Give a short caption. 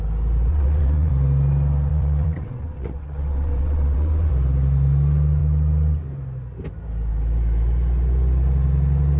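Diesel semi truck engine pulling under load and working up through the gears.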